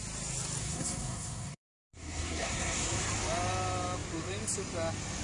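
A motor engine running steadily, with an abrupt break about one and a half seconds in.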